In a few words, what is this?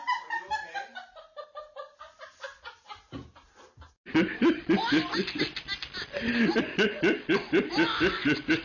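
laughter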